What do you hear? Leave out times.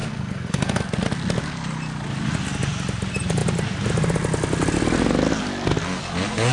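Trials motorcycle engine revving in first gear as the front wheel is lifted on the throttle alone.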